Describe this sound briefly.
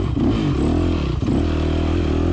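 Yamaha YZ dirt bike engine revving up and down as it is ridden along a dirt trail, heard close up from on the bike.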